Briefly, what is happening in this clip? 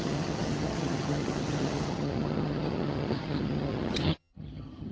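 Surf washing onto a sandy beach.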